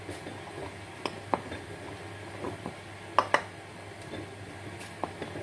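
A metal spoon stirring a thick flour, egg and milk batter in a glass bowl, with a few sharp clinks of the spoon against the glass, the loudest a quick pair about three seconds in.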